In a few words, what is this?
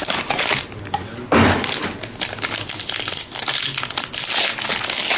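foil wrapper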